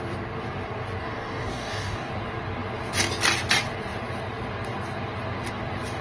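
Dry kitchen sponges being handled in a plastic basin, with a short run of scratchy rustles about halfway through over a faint steady background.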